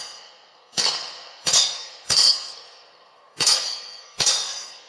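Six shots from a Taurus G3 Toro 9mm pistol, fired at an uneven pace with a short pause near the middle, each crack followed by a high ringing tail.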